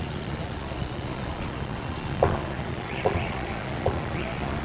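Footsteps on brick paving: a step about every 0.8 seconds, starting about halfway through, over a steady low background hum.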